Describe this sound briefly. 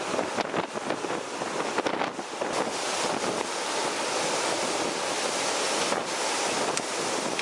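Strong wind rushing in gusts and buffeting the microphone, over choppy, storm-whipped river waves breaking into whitecaps.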